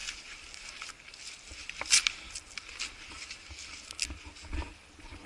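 Rustling and scraping of camouflage clothing and gear rubbing against the camera, with scattered sharp clicks. The loudest click comes a little over one and a half seconds in.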